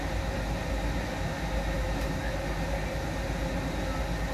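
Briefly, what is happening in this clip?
Steady cabin noise inside a Higer electric minibus under way: an even, low rumble from the road and running gear, with a few faint steady tones over it.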